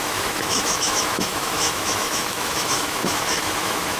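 Marker pen writing on a whiteboard: short, high squeaking strokes as letters are formed, with two light taps of the tip on the board.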